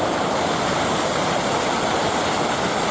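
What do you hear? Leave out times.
Trocadéro fountain jets spraying and splashing into their basins, a steady rush of falling water.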